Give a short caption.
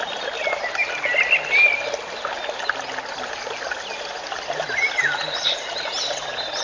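Small rocky forest stream pouring over a boulder in a steady rush of water.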